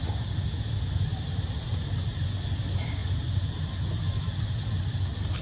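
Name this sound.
monkey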